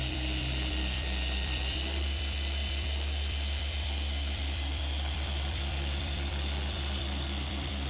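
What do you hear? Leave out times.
RUPES dual-action polisher with a foam pad running steadily on car paint: a loud, even motor hum and whirr.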